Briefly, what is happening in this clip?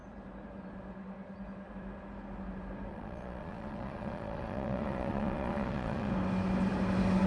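A DB class 218 diesel-hydraulic locomotive hauling a EuroCity train passes close by. Its steady engine note grows louder on the approach and drops in pitch as it goes past.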